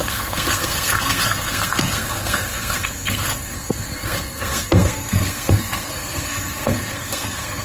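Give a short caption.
Wire whisk stirring a thick, crumbly cake-base mixture in a ceramic bowl: irregular soft scraping.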